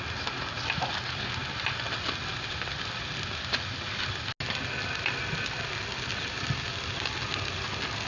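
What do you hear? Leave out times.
Salt-crusted whole fish sizzling on a grill, a steady hiss with frequent sharp crackles and pops.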